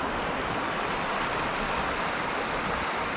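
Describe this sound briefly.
Ashtabula River water flowing, a steady rushing sound.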